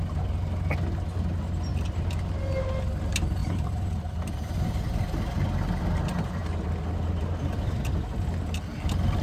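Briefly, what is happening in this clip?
1929 Ford Model A's four-cylinder flathead engine running steadily, heard from inside the cab as the car pulls out and drives slowly.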